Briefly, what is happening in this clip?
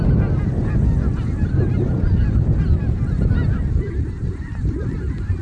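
A large flock of snow geese calling overhead: a dense, unbroken chorus of honks and yelps over a heavy low rumble.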